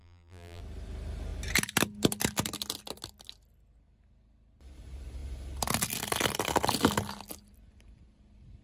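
A car tyre rolls over plastic toys, twice. Each time a low rumble of the car builds, then a quick run of sharp cracks and snaps as the plastic breaks, starting about one and a half seconds in and again about five and a half seconds in.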